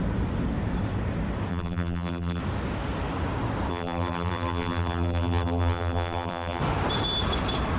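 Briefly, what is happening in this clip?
Departing Boeing 787's jet engines at climb power, a steady, broad rumble, mixed with wind buffeting the microphone.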